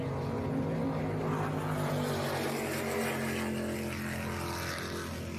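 Offshore racing powerboat engines running at speed: a loud, steady drone of several tones, its pitch drifting slightly in the middle.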